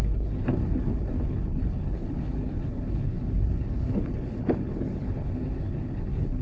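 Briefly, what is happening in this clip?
A steady low rumble with occasional faint ticks scattered through it.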